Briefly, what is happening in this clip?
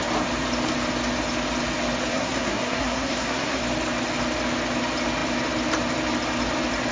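Large 21-by-80-inch engine lathe running at a steady speed: an even mechanical hum from the headstock gearing and motor, with a few light ticks.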